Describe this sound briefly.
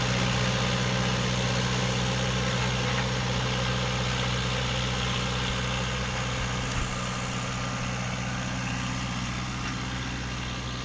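Farm tractor engine running steadily under load while driving a Weed Badger rotary weeder through the orchard soil.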